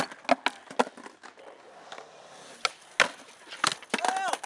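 Skateboard on concrete: a string of sharp wooden clacks as the deck is popped and the wheels and tail slap the ground, ending with a short squealing scrape about four seconds in.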